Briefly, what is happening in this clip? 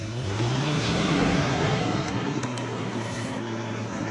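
A motor vehicle driving past.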